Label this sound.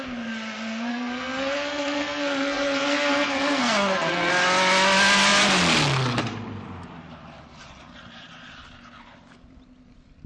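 car engine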